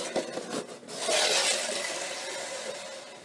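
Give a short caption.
A German Shepherd puppy knocking a metal object about on a tiled floor: a run of clinks, knocks and scrapes.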